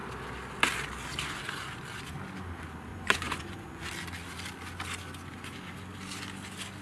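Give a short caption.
Hands moving through a fig tree's leaves and branches to pick figs: leaves rustling and crinkling, with three sharp clicks along the way.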